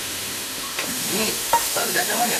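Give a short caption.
Curry paste and red chili paste sizzling steadily as they fry in oil in a nonstick pan, stirred with a wooden spatula. The spatula knocks sharply against the pan a few times.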